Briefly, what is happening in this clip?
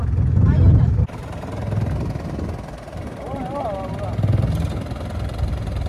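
People's voices over a steady engine rumble.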